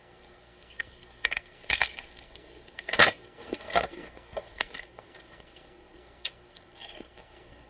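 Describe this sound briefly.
A spatula scraping and chipping built-up freezer frost loose, with irregular crisp crunches of the frost chunks.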